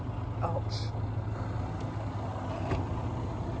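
Semi truck's diesel engine idling with a steady low hum. A short, sharp scraping noise comes about a second in.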